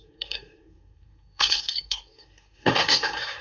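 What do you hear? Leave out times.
Metal bottle opener clinking and knocking against a glass bottle's crown cap, with a run of sharp clicks as the cap is pried off.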